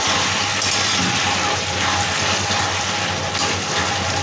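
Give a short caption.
Okra and onions sizzling in oil in a metal kadhai, over a low steady hum.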